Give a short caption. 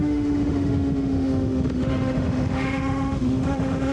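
2013 Kawasaki Ninja ZX-6R 636's inline-four engine running through an M4 aftermarket exhaust while riding. Its note climbs in pitch and eases off again several times as the throttle opens and closes.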